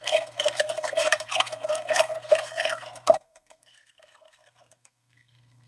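Bar spoon stirring ice in a stainless steel mixing tin to chill a cocktail: rapid, continuous clinking of ice against the metal over a steady ringing note. It stops abruptly about three and a half seconds in.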